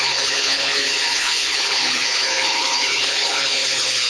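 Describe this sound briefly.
Makita angle grinder with a thin cut-off disc cutting along a line through corrugated sheet metal.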